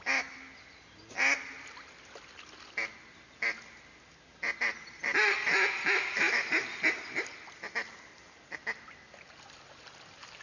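Duck quacking: a few single quacks spaced about a second apart, then a quick run of quacks about halfway through, then a few fainter ones near the end.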